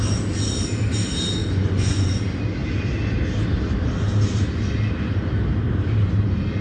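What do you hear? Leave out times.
Double-stack intermodal freight cars rolling past: a steady low rumble of steel wheels on rail, broken by repeated high metallic wheel squeals.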